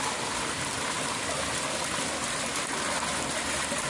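Water gushing steadily from a white plastic pipe outlet and running across a wet concrete floor.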